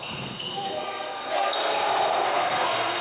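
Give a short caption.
Gym crowd chatter and shouting echoing in a large hall, with a basketball bouncing on the hardwood court.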